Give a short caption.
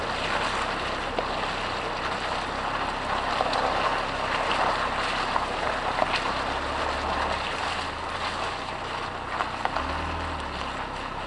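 Mitsubishi Pajero's 3.2 diesel engine running at low speed off-road, heard from a camera mounted beside the front wheel, with the tyre crunching over gravel and small stones ticking, plus wind noise.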